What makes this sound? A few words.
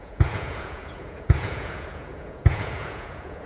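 rifle shot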